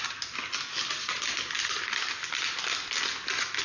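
Plastic packaging bag crinkling and rustling in the hands as small wired push-buttons are put back into it, a run of quick irregular crackles and clicks.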